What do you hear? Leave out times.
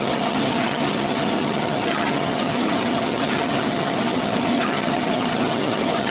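Samsung SMT pick-and-place machine running.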